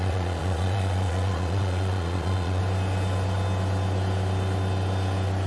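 Bobcat MT85 mini track loader's diesel engine running steadily with a strong low hum as the machine moves forward on its tracks with the bucket raised.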